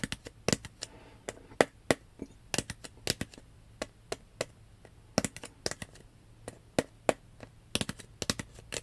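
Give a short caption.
Fingernails tapping on a clear plastic bottle.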